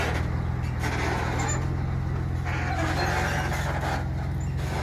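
Heavy diesel truck engine idling: a steady, even low hum.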